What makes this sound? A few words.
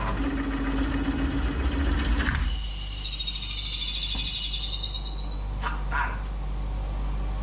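wood lathe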